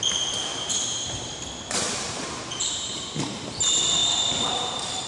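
Badminton rackets striking a shuttlecock in a rally, about six sharp hits roughly a second apart with the loudest about one and a half seconds in and near the end, echoing in a large hall. Steady high squeaks sound between several of the hits.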